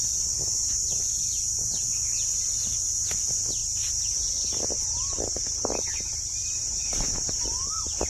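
Outdoor ambience of birds calling, with three short rising-and-falling whistled notes in the second half, over a steady high-pitched drone. Scattered footsteps sound on sandy ground.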